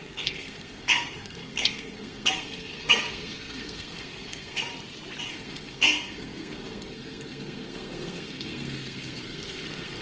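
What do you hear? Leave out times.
Batter-coated banana pieces deep-frying in hot sunflower oil in a wok, a steady sizzle.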